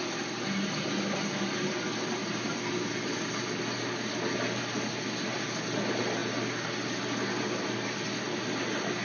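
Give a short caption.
Water running and splashing steadily into a saltwater aquarium's sump from the tank's overflow drain.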